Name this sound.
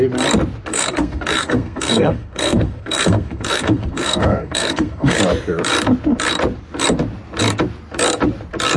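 ratchet wrench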